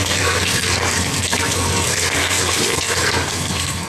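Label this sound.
sink sprayer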